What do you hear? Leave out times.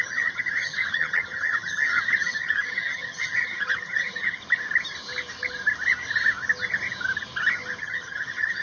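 A flock of bee-eaters calling.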